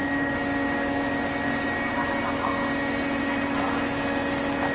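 Steady drone of a large passenger/Ro-Ro ferry's onboard machinery as the ship comes alongside, several constant hum tones over an even background noise.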